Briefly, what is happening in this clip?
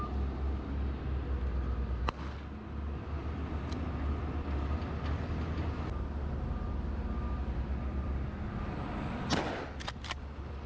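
Diesel farm tractor engine running steadily with a low hum.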